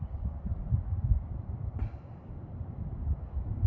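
Low, uneven rumbling noise on the microphone, with one sharp click about two seconds in.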